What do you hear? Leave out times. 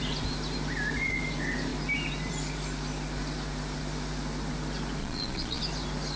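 Small songbirds calling and singing in the background, with short chirps and warbles in two spells, over a steady low hum.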